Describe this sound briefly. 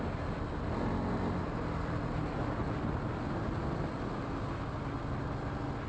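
ATV engine running under way on a dirt road, its pitch rising and falling several times as the throttle is worked.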